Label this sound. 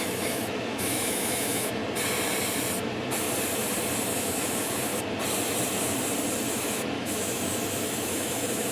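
airbrush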